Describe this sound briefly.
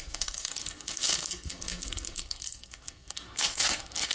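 Foil wrapper of a Select football trading-card pack crinkling and tearing as it is handled and opened.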